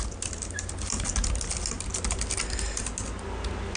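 Computer keyboard typing: a quick, irregular run of faint key clicks as text is typed.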